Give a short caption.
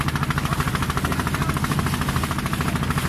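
Fishing boat's engine running steadily at a constant speed, with three very brief breaks in the sound.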